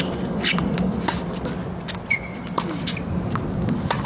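Tennis rally: tennis balls struck by rackets and bouncing on a hard court, making a series of sharp pops about a second apart, with a short high squeak about two seconds in.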